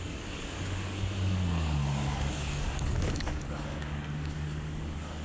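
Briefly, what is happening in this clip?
Mountain bike rolling over a cracked asphalt path: tyre rumble and wind on the microphone.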